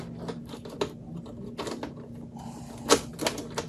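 Hands working insulated wires and small plastic wire connectors: scattered light clicks and rattles, with a few sharper clicks in the second half, over a faint steady hum.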